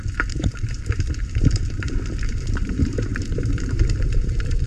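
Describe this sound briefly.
Underwater sound from a GoPro held below the surface over a coral reef: a steady, muffled water rush dotted with many small sharp clicks and crackles.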